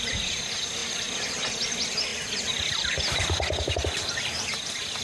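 Rainforest ambience: a steady high insect drone with many birds chirping. About three seconds in comes a short run of quick, low pulsing calls.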